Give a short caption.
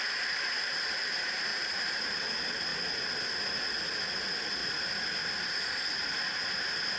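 Wind and road noise rush over a helmet-mounted camera on a moving motorcycle.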